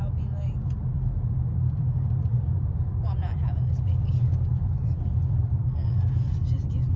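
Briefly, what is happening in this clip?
Car on the road, heard from inside the cabin: a steady low road and engine rumble.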